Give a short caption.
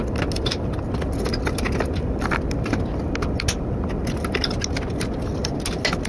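Irregular light clicks and taps of small plastic and metal parts being handled, over a steady low hiss.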